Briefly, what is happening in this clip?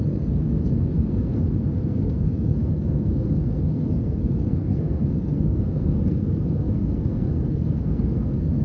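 Steady, even cabin noise of an Airbus A321 in flight, heard from a window seat: engine and airflow noise, heavy in the low end and unbroken throughout.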